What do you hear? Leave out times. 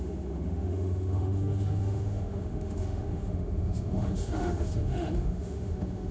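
Inside a moving SUV's cabin: steady low engine and road rumble.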